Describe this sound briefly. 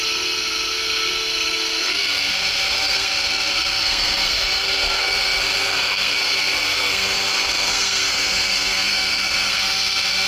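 Align T-Rex 450 electric RC helicopter spooling up on the ground.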